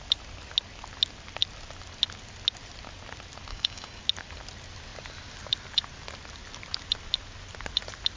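Radiation Alert Inspector Geiger counter clicking at random intervals, about one to two sharp clicks a second, each click marking a detected radiation count. A faint steady hiss and low rumble run behind the clicks.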